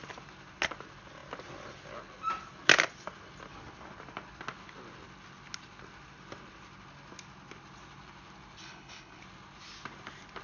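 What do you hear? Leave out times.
Plastic cordless drill being handled: scattered clicks and knocks.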